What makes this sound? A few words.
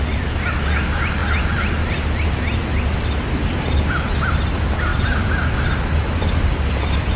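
bird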